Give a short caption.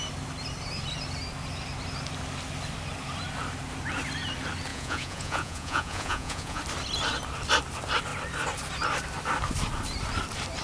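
Poodles close by, panting and moving about.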